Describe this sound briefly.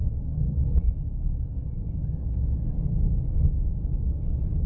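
Car driving on an unpaved dirt track: a steady low rumble of engine and tyres on the rough surface, with a few sharp knocks from bumps.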